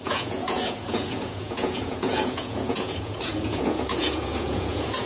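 Metal slotted spoon stirring and scraping vegetables with spices in a metal kadai, with repeated sharp clinks against the pan over a steady sizzle of frying.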